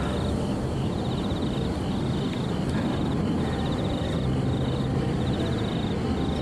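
Crickets chirping in short pulsed bursts, about one a second, over a faint low rumble of open-country ambience.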